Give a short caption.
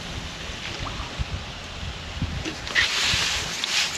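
Wind rumbling on the microphone.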